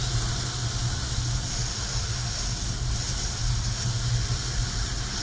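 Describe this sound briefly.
Wind rushing over the camera microphone of a paraglider in flight: a steady low rumble with a high hiss that swells and fades several times.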